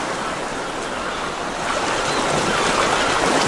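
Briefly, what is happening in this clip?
Sea waves washing in.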